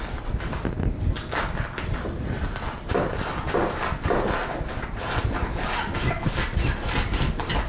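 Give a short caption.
Kitchen knife cutting through a tough raw artichoke on a wooden cutting board: irregular clicks and knocks as the blade works through the leaves and strikes the board.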